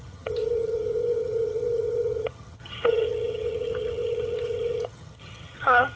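Phone ringback tone through a smartphone's speaker: two steady tones of about two seconds each with a short gap between them, the outgoing call ringing while it waits to be answered.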